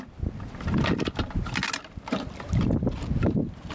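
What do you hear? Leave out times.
Water sloshing and splashing in a plastic can fish trap, with irregular rustles and knocks of the plastic and rope as the trap is opened and a hand reaches into the water after a trapped fish. A steady low rumble of wind on the microphone runs underneath.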